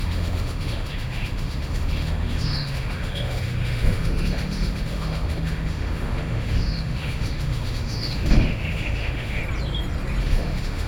蘇澳鎮北濱公園, Yilan County - in the Park
in the Park, Traffic Sound, Birdsong sound
Yilan County, Taiwan, 28 July 2014, 15:48